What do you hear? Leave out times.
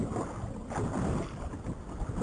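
Sea water lapping and slapping against a small boat, with irregular splashes.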